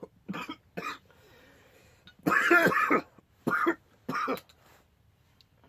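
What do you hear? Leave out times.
A man coughing hard after inhaling bong smoke.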